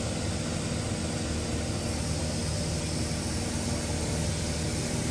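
Light aircraft's piston engine and propeller droning steadily in cruise flight, heard from inside the cabin as a constant hum under a wash of air and engine noise.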